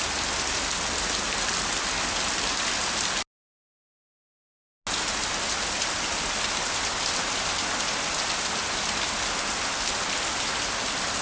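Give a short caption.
Heavy rain falling steadily in a dense, even hiss.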